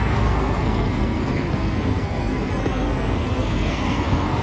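Steady city road traffic noise: a continuous rumble of cars driving past on the street.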